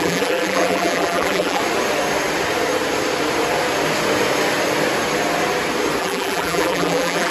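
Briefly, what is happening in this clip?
Shark upright vacuum cleaner switched on after a sharp knock.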